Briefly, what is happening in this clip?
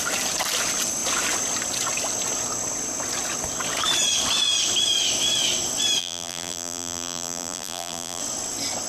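A steady high insect drone, with a few short bird chirps now and then and light water splashing from a child swimming in a pool.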